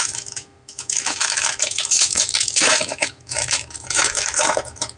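A Hoops hobby pack of basketball cards being torn open: the wrapper crinkles and rips in several spurts, with one sharp, loudest tear about three seconds in.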